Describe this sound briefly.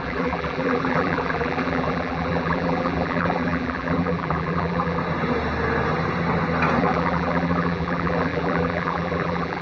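Kobelco SK200 crawler excavator's diesel engine running steadily as the machine works.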